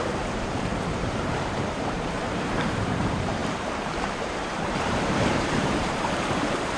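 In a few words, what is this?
wind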